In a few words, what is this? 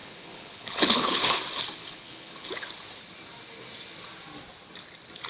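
water splashing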